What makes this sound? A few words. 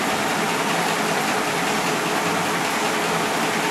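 room noise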